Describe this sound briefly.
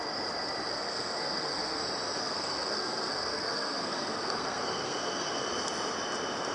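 Tohoku Shinkansen train pulling into the station.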